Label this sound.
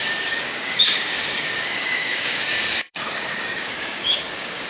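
royal flycatcher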